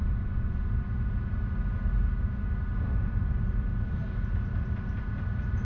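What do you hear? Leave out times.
Tugboat's diesel engine running with a steady heavy rumble and a steady whine.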